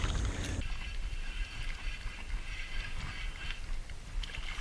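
Low wind rumble on the microphone that drops away suddenly about a second in. After it comes a faint whirring with small ticks from a spinning reel being cranked to bring in a hooked fish.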